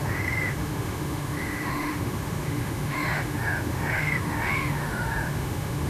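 Birds calling: short repeated calls, with a quick run of falling notes in the middle, over a faint low steady rumble.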